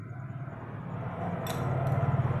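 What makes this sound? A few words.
vehicle engine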